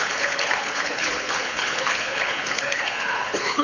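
Audience clapping and cheering, a dense crowd noise with voices mixed in.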